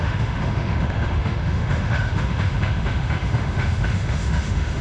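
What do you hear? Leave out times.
A train passing on the rail line.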